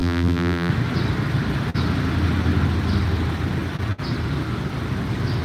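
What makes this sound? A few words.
machinery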